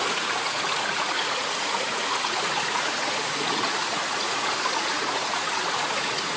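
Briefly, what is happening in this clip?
Low, steady rush of flowing creek water.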